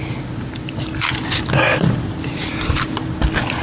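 Surf fishing rod and reel being handled, giving a few light knocks and crunching scrapes, the clearest about a second and two seconds in.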